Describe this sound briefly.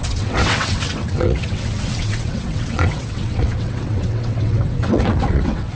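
Sows grunting at intervals.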